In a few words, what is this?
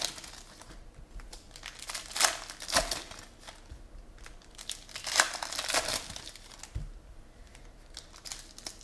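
foil wrapper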